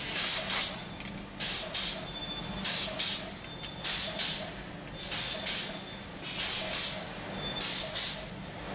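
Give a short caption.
Automatic cupcake and muffin production line running.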